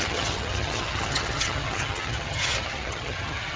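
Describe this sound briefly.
A shallow river flowing over stones, a steady rushing, with scattered sharp clicks.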